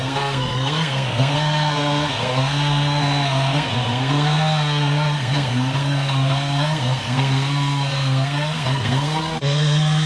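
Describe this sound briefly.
Chainsaw cutting into a large log.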